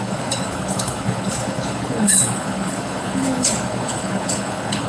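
Metal forks clinking and scraping now and then against ceramic plates while people eat noodles, the sharpest clink about two seconds in, over a steady low hum.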